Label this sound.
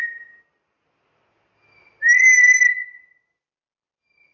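lory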